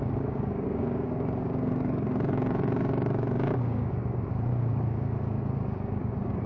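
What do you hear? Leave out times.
Motorcycle engine running steadily and loudly while riding.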